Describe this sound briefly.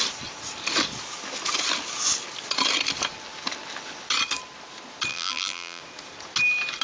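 Long-handled prospecting pick digging into stony, gravelly ground. The first strokes chop and scrape through loose dirt. Later come about four sharp strikes on stone, each with a short metallic ring from the pick head.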